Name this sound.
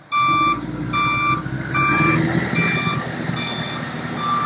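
backup alarm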